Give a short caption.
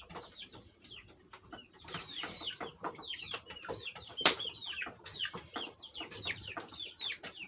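Chickens calling: a continual stream of short, high calls that slide downward, mixed with clucks.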